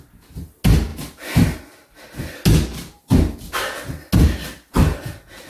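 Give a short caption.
Bare feet thudding on a wooden floor during fast squat thrusts.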